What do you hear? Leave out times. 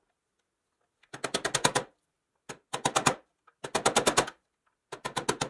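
A few light scattered taps and one sharper click as the metal toy body is handled.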